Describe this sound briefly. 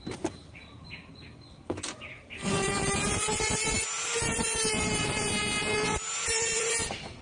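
Handheld mini rotary tool (mini grinder) with a thin cut-off disc whining at high speed, its pitch sagging again and again as the disc is pressed on stripped, rusty screw heads to heat them loose from the plastic washing-machine top.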